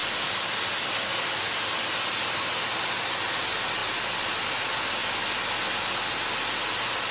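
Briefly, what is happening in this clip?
Wet-blasting nozzle spraying water and fine recycled-glass abrasive at low pressure (about 20 psi) onto brickwork: a steady, loud hiss as it strips paint from the bricks.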